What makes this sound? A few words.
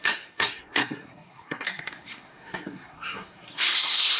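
angle grinder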